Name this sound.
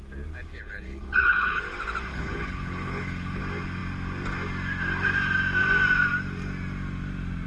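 tire squeal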